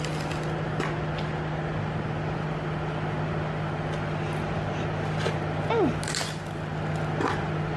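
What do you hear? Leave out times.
A small screwdriver scraping and clicking against the edge of a corrugated cardboard sheet on a tile floor, a few sharp scrapes spread out, over a steady low hum.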